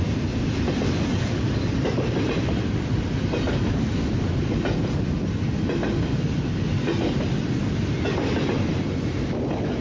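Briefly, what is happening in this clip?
BNSF freight train rolling past, its wheels clicking in a regular rhythm over the rail joints above a steady low rumble.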